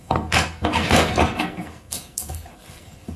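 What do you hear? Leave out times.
Geometry instruments handled on a notebook page.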